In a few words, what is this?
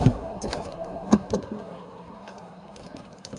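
debris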